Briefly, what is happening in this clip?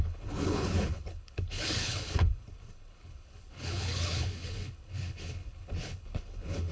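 Pleated blind and insect screen of a motorhome window being slid along its frame by hand.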